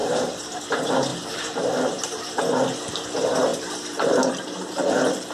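Electrolux Turbo Limpeza LM08 top-loading washing machine agitating a full tub: water sloshing and swishing in a regular rhythm, about one surge every half-second to second, as the agitator turns back and forth.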